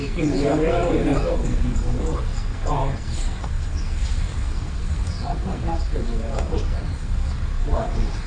Riverside Park, A group of people to chat, Hot weather, Traffic Sound